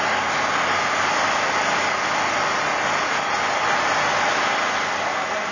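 A vehicle engine running steadily under a loud, even hiss that does not change.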